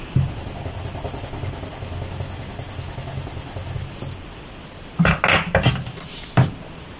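Derwent Lightfast coloured pencil shading a swatch on paper: a faint, steady scratchy rubbing. About five seconds in, a short cluster of sharp clicks and knocks as the pencil is put down.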